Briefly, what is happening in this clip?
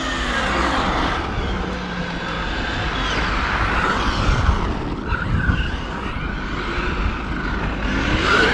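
Radio-controlled model car running on a dirt track, its motor's high pitch rising and falling again and again as it speeds up and slows down.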